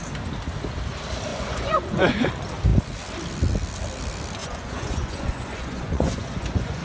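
Steady low rumble of wind and road noise from riding bicycles along a city street, picked up by a camera moving with the riders. A few low thumps come through, about two and a half and six seconds in.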